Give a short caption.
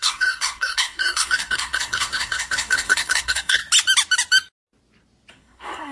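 Wind rumbling on the microphone.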